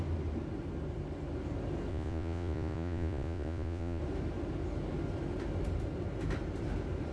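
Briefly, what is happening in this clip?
Rear-mounted Scania OC09 five-cylinder inline engine of a city bus heard from inside the cabin while the bus drives.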